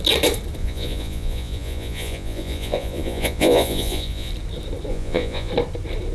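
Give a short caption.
A cardboard model-kit box handled and set down on a cutting mat.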